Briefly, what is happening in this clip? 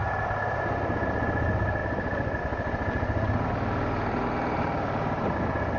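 Yamaha Kodiak 450 ATV's single-cylinder four-stroke engine running steadily while the quad rides along a dirt trail.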